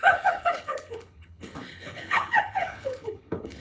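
Women laughing in two bouts of quick, repeated ha-ha syllables: one bursts out right at the start, and a second comes about one and a half seconds in.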